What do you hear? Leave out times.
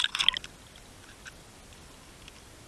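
Muffled underwater sound picked up by a Water Wolf camera on a fishing line.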